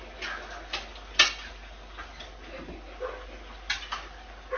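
A handful of separate sharp clicks and knocks, the sharpest about one and a half seconds in and two close together near four seconds.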